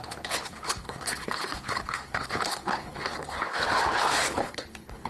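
Cardboard retail box with a clear plastic window being opened by hand: clicks and scrapes of the flaps and crinkling plastic packaging, with a longer rustle about four seconds in.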